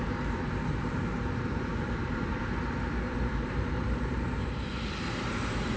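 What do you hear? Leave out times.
Steady rumble and hiss of an Airbus A320-family jet airliner's engines at taxi power.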